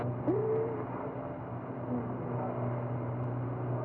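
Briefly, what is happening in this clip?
Steady low hum and hiss from an old radio transcription recording, with a few faint wavering tones drifting through.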